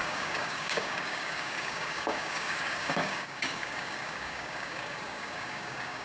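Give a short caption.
Chopped onion, tomato and cashews sizzling steadily in butter in a nonstick frying pan, with a wooden spatula stirring and giving several sharp knocks against the pan.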